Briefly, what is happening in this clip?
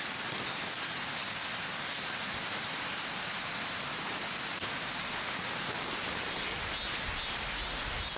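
A metal tent peg being hammered into gravel.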